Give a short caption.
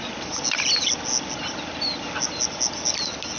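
Insects chirping in rapid pulses over a steady high buzz, with a few short bird calls.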